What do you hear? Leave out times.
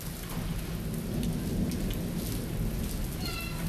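Steady heavy rain falling and spattering on hard surfaces, under a continuous low rumble of thunder. A few short high chirps cut through.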